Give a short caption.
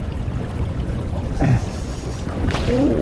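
Steady low rush of wind and shallow river water around a wading angler.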